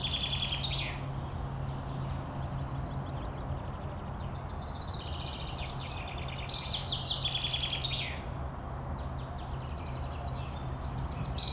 wermelskirchen, hünger: friedhof - the city, the country & me: cemetery
singing birds, a gardener and in the background the sound of the motorway a1
the city, the country & me: may 6, 2011